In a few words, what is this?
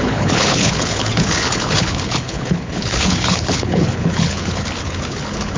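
cloth rubbing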